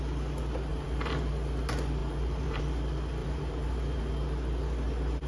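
A steady low hum with a few light clicks, about one, one and a half and two and a half seconds in, of a small bolt being handled and threaded by hand into the plastic seat subframe of a motorcycle.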